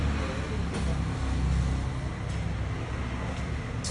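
Low rumble of road traffic, swelling over the first couple of seconds as a vehicle passes and then easing, over a steady background hum.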